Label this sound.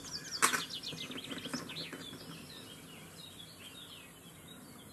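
bird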